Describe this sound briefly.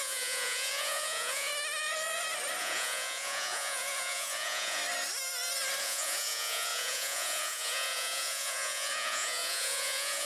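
Several 1/8-scale 4x4 nitro radio-controlled race cars running at once, their small two-stroke glow engines revving up and down in overlapping high-pitched whines as they brake and accelerate through the corners.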